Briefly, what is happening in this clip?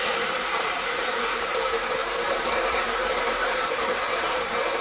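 A machine running steadily, with a constant buzzing hum.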